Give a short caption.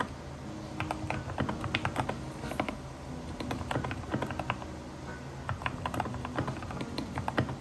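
Continuous typing on a Keychron K6 mechanical keyboard with Gateron Milky Yellow linear switches lubed with Krytox 205G0, set on a desk mat: a dense, steady run of keystrokes.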